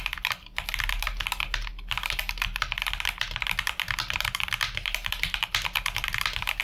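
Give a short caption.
Typing on a modded Keychron K12 60% mechanical keyboard: a fast, dense run of keystroke clacks with a couple of brief pauses.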